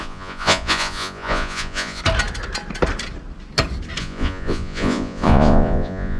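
A run of sharp clicks and knocks from a mechanism being worked, about two to four a second at uneven spacing, with one louder knock near the end.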